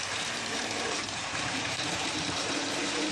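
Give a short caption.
HO-scale model freight train running along the track.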